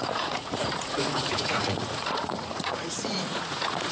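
A horse's hooves clopping in uneven knocks, with indistinct voices in the background.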